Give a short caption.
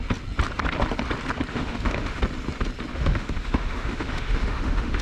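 Mountain bike descending a rocky trail: knobby tyres crunching over loose rock and gravel, with the bike rattling over the bumps.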